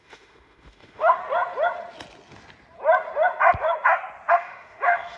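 Hunting laikas barking in quick runs as they hold a bear at bay: three or four barks about a second in, then a longer run of about six barks from about three seconds.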